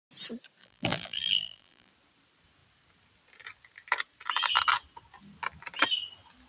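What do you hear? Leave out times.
Metal digging blade striking and cutting into soil around a bamboo shoot, in a string of short sharp chops.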